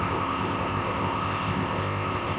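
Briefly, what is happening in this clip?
A steady mechanical hum, a low drone with a band of steady tones above it, and a couple of faint clicks.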